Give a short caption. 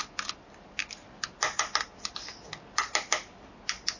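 Hard plastic toy pieces clicking and tapping as they are handled, in a string of short, sharp clicks at an uneven pace.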